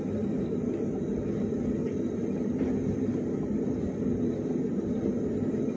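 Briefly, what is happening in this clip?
Water running steadily into a bathtub.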